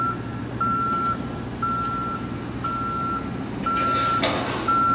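Vehicle backup alarm beeping steadily, one high even-pitched beep about every second, six in all, over a steady low engine rumble. A brief rasping noise cuts in about four seconds in.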